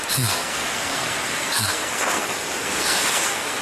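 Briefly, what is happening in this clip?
A man gasping and groaning in four short, heavy breaths, each falling in pitch, over steady surf and wind noise from the shallow sea.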